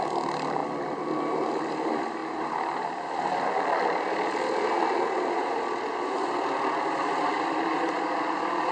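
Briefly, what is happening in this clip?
Firefighting helicopter flying overhead, its rotor and engine running steadily, with a steady whine over the rotor noise.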